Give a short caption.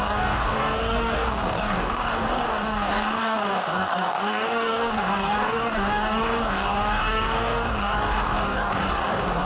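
Racing kart's two-stroke engine heard onboard at speed, its pitch rising along the straights and dipping as the kart slows for the corners.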